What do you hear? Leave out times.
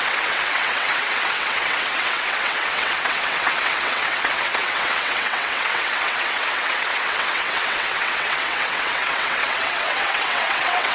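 Large audience applauding: a steady, dense clatter of many hands clapping.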